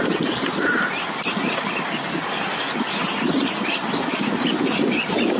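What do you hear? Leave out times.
Crows cawing.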